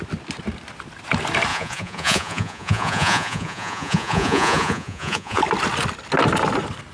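A person wading through shallow swamp water thick with floating plants: irregular splashing and sloshing of legs pushing through the water and vegetation, with the loudest splashes near the end.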